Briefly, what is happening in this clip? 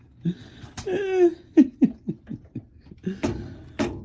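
A person laughing in quick, short bursts.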